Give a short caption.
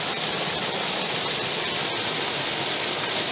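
Steady rush of a small forest stream cascading over rocks and a small waterfall.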